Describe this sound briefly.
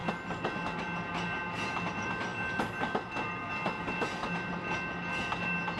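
EXO commuter train running through the station.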